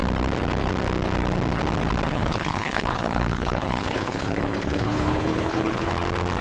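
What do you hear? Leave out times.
A 1984 Ford Falcon XD Group C racing car's V8 engine at race pace, heard very loud from the front bumper, its revs climbing several times as it accelerates through the corners. Throughout, it sits under a heavy rush of wind and road noise.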